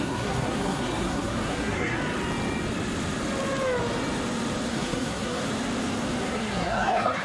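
Two-stroke 125 cc superkart engine running at high revs over a heavy rush of wind noise. Its pitch falls away several times as the revs drop.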